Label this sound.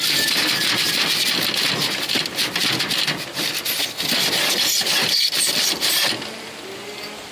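hand saw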